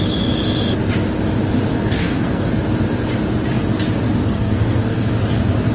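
Dogs licking and eating from metal bowls, with a few sharp clinks of tongue or teeth on the metal, over a steady fan-like hum and hiss. A high steady whine stops about a second in.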